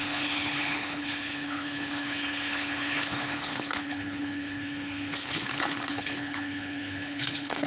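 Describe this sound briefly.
Henry vacuum cleaner running with a steady hum while small Lego bricks are sucked up through its metal wand, rattling and clattering through the pipe with a whistling rush of air. The rattling comes in spells, with a few quieter stretches where only the motor and airflow are heard.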